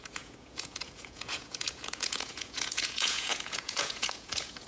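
Foil trading-card pack wrapper crinkling and crackling as it is worked open and the cards are slid out, in irregular bursts with a louder crackle about three seconds in.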